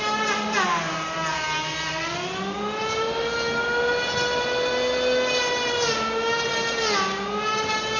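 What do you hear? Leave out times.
Electric hand planer whining as it cuts along a Korean red pine slab, its motor pitch dropping each time the blades bite on a pass and rising again as it eases off.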